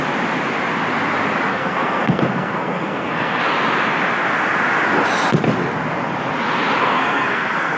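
Two aerial firework shells bursting: two sharp bangs about three seconds apart, each followed by a brief echo, over steady background noise.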